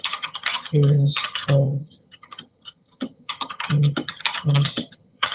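Computer keyboard typing in quick bursts of keystrokes with short pauses between them. Several bursts carry short low-pitched hums.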